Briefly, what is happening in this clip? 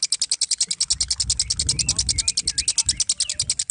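Fischer's lovebird singing its long 'ngekek' chatter in the rapid 'konslet' style.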